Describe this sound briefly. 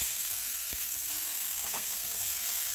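Whole tomatoes sizzling in hot oil in a frying pan.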